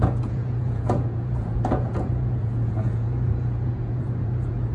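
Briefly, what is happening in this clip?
Scattered sharp clicks and knocks as a chef's knife scrapes and cuts along the long exposed rib bone of a tomahawk steak on a plastic cutting board, over the steady low hum of commercial kitchen equipment.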